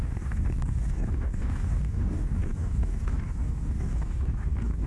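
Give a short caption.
Strong wind buffeting the microphone over the rush of water along a sailing yacht's hull as it sails heeled in a stiff breeze.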